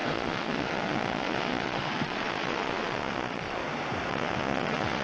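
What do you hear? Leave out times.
Small Black Sea waves breaking and washing up a sandy beach: a steady wash of surf.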